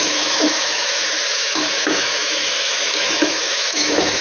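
Chopped vegetables sizzling as they sauté in a pressure cooker, with a steady frying hiss and a metal ladle stirring and knocking against the pot now and then.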